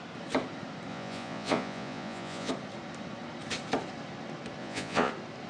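Chef's knife chopping onion on a wooden cutting board: seven sharp knocks of the blade on the board, roughly one a second, two of them in quick pairs, over a steady background hum.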